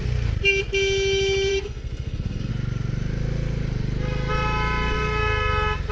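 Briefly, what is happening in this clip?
Bajaj Dominar's single-cylinder engine running at low speed in slow traffic.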